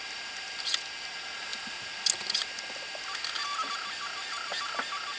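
A few sharp clicks, then from about halfway the Prusa i3 MK3's stepper motors whining in short repeated pulses as the printer steps between probe points during mesh bed levelling.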